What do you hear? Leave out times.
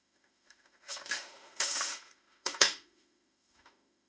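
Steel brake line and a flaring tool being handled and set up in a bench vise: scattered small metal clicks and clinks.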